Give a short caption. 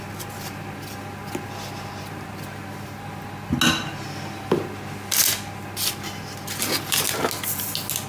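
Baking paper crinkling and rustling as it is lifted and peeled from a rolled cake, in two long stretches separated by a short pause. A few sharp knocks come before the crinkling starts.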